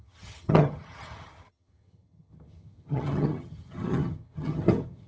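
A heavy cast copper ingot thuds twice onto a wooden workbench, then three longer, rougher handling noises follow as it is moved about.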